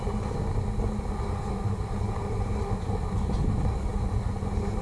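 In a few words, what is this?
wind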